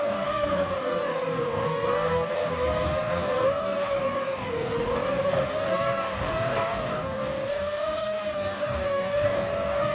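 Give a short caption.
Walkera F210 quadcopter's brushless motors and propellers whining steadily, heard close up from a camera on the drone, the pitch wavering as the throttle changes.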